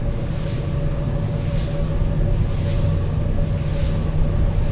Aufnahme aus Distanz.
Mai 2003
Leros, Greece, May 2003